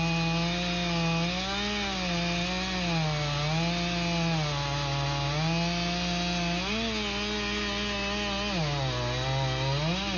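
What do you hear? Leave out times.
Stihl 500i fuel-injected two-stroke chainsaw with a 36-inch bar, cutting a large dead oak log at full throttle. Its pitch sags and wavers under the load and climbs back again and again, over a steady low hum.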